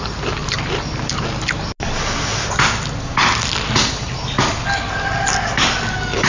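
Crisp crunches and clicks of a deep-fried spring roll being bitten into and chewed, the fried wrapper crackling irregularly with each bite.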